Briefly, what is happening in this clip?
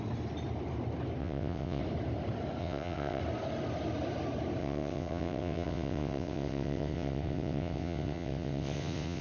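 R68 subway train pulling into an underground station.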